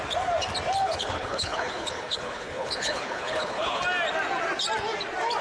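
A basketball dribbled on a hardwood court, with short, scattered high-pitched sneaker squeaks over the steady noise of an arena crowd.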